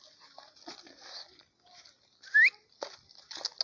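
A dog gives a single short, high yelp that rises in pitch, over faint rustling and clicks from movement through dry vegetation.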